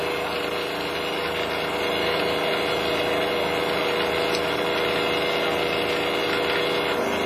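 A ship's cable winch running steadily as it hauls a load up on steel cable: an even mechanical drone at a constant pitch.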